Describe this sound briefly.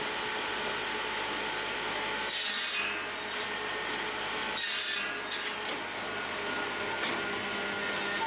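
Tractor-driven firewood processor at work: the Massey Ferguson 1020 tractor's engine runs steadily.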